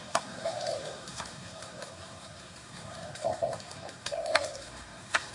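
A dove cooing repeatedly, with short stepped calls, over sharp scattered knocks of a knife chopping on a plastic cutting board.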